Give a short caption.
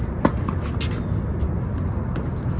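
Tennis balls being struck by rackets and bouncing on the court: scattered sharp knocks.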